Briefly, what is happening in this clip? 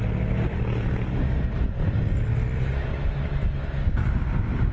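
Small single-stage snowblower's petrol engine running steadily while it clears snow from a sidewalk.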